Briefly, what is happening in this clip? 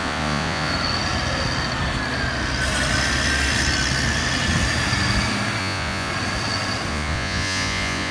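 Caterpillar motor grader's diesel engine running steadily as the grader works the street surface.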